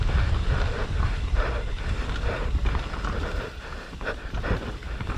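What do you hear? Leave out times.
Mountain bike descending rough dirt singletrack: tyres on loose soil, the bike rattling over bumps and wind on the microphone, with the rider breathing hard.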